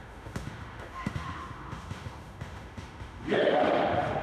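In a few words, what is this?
footsteps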